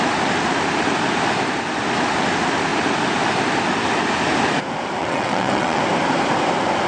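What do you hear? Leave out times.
Water rushing over a rocky cascade and small waterfall.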